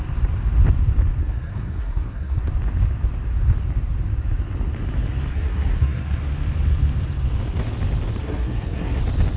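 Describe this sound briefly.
Wind buffeting the microphone of a camera on a moving car, a steady low rumble mixed with road and tyre noise.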